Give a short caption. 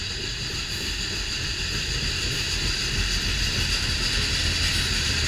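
BNSF freight train of covered hopper cars rolling past.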